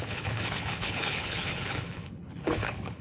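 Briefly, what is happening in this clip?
A metal spoon clinking and scraping against a stainless steel bowl of beaten egg as a pork cutlet is turned and coated, in scattered sharp clicks.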